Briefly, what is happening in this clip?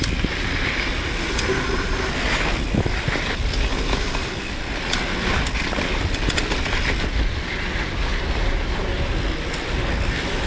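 Wind buffeting a camera microphone on a moving mountain bike, over the rumble of tyres on a dirt trail, with scattered clicks and knocks from the bike over bumps.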